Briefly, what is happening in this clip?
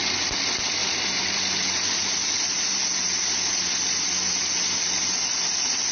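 Tipper truck's diesel engine running steadily while the hydraulic hoist raises the body, with a continuous rushing hiss of gravel pouring out of the tailgate onto a growing pile.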